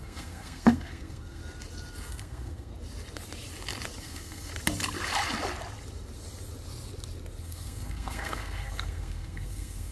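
Pump suction hose thrown into a shallow pond: a splash about four and a half seconds in, then a softer slosh a few seconds later. A single sharp knock comes about half a second in.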